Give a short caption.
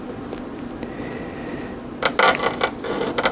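Model aircraft engine cowl being handled and test-fitted over the engine and exhaust, giving sharp clicks and knocks in short clusters.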